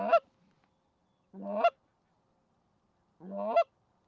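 Three short goose honks, each rising in pitch, spaced a little under two seconds apart.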